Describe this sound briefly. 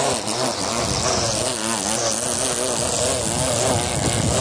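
Small motor of a handheld grass trimmer, switched on and buzzing steadily, its pitch wavering up and down as it cuts around the plants.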